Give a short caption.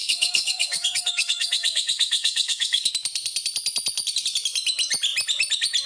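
Lovebird singing a long 'ngekek'.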